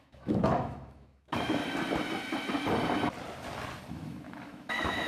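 Water splashing into a mortar bucket, then about a second and a half in an electric drill with a mixing paddle starts up and runs, stirring tile adhesive as the powder is poured in. Its motor whine gets louder near the end.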